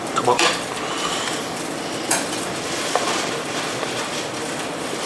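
Steel ladle clinking against a large metal chanko pot: one sharp clink about half a second in, then a couple of lighter knocks.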